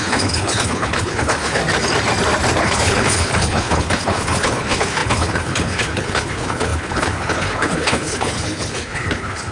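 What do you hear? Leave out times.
PeruRail passenger train carriages passing close by, the wheels rumbling steadily and clicking over the rail joints.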